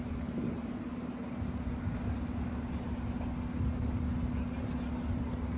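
Fire engine idling steadily: a constant low engine hum and rumble.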